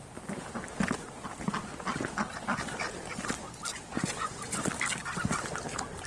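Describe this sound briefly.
Farm animals eating feed from a pan: irregular crunching and clicking.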